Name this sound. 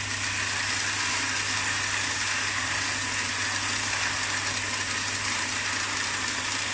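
belt sander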